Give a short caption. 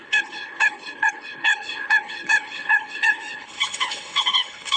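Eurasian coots calling.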